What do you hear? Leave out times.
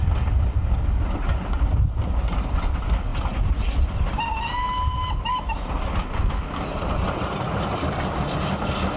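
Hunslet 0-6-0 tank locomotive No. 3781 running steadily with its coaches, a continuous rumble and hiss.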